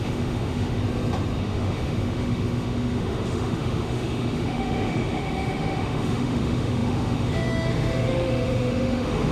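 Steady hum of a Kawasaki Nippon Sharyo C751B metro train standing at a platform with its doors open. About halfway through, a few faint steady whining tones join it.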